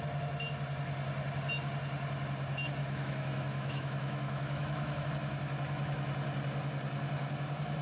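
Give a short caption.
ISEKI 325 rice combine harvester running steadily as it cuts rice, a constant engine drone with the hum of its machinery.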